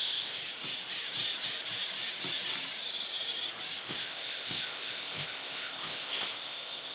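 Wind-up toys running on a tabletop: a steady whirring hiss from their clockwork motors, with scattered faint clicks and taps.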